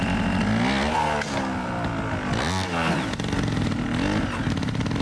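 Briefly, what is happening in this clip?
Trial motorcycle engine blipped in short bursts of revs that rise and fall again and again, with low running between blips, as the bike is ridden slowly over rocks.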